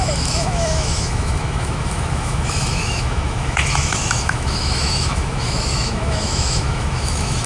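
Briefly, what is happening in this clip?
A woman's short, high-pitched encouraging calls to a puppy, with a few bursts of quick clicking noises, over a steady low outdoor rumble.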